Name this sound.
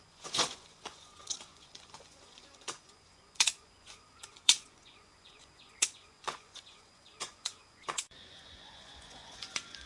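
sticks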